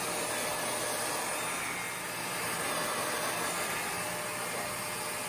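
Shark Rotator Pro upright vacuum cleaner running steadily on a carpet, its motor giving a constant rushing whine with a low hum underneath.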